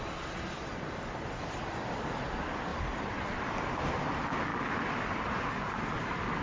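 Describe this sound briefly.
Road traffic: a steady hum of engines.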